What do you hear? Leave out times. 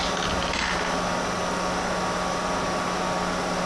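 Computer keyboard typing.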